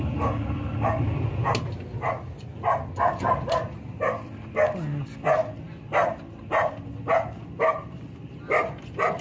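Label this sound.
animal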